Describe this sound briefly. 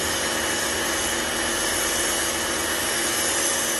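Electric pressure washer running steadily, its motor and pump humming under the hiss of shampoo snow foam being sprayed from a foam lance onto a car.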